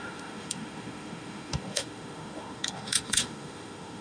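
Scattered, faint clicks of a computer mouse and keyboard: single clicks about a second in and near two seconds, then a quick cluster of clicks around three seconds in.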